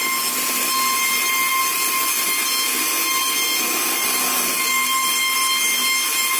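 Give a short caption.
CNC router spindle running at speed with its bit carving a relief pattern into a wooden panel: a steady high whine over the noise of the cut.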